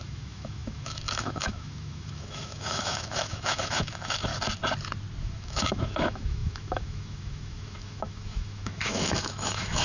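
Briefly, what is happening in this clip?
Knife chopping a red onion on a wooden cutting board: crisp crunches as the blade goes through the layers, in irregular bursts, with sharp knocks of the blade on the board.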